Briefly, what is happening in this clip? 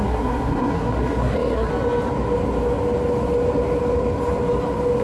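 MTR Island Line M-Train running at steady speed, heard from inside the passenger carriage: a constant rumble of wheels on rail with a motor whine held at one pitch.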